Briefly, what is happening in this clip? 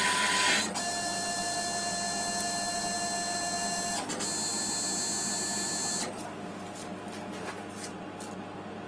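Emco PC50 CNC lathe running a finishing threading pass on a brass rod: the axis drive motors whine at several steady pitches over the spindle drive.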